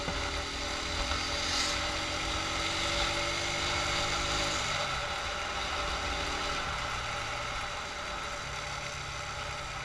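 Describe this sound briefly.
Motorcycle engine running while riding.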